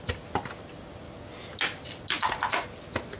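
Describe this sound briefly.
Kitchen clatter of plastic food containers, chopsticks and a plate being handled on a stainless-steel counter while food is served.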